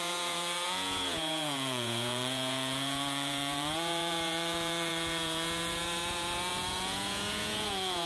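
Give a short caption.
Two-stroke gasoline chainsaw cutting through a coconut palm trunk, its engine pitch rising and sagging as the chain bites into the wood.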